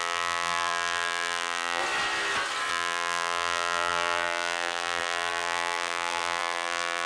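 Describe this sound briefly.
Wood thickness planer running under load, its cutterhead whining steadily as a timber beam is fed through and planed.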